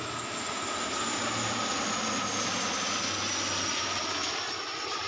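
A high-wing turboprop airliner flying low overhead on its landing approach. Its engines give a steady drone, and a high whine slowly falls in pitch. It grows louder for the first couple of seconds, then fades.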